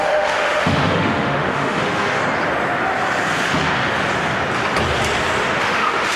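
Ice hockey game noise in an arena: a steady wash of rink and crowd noise, with several low thuds as play runs along the boards.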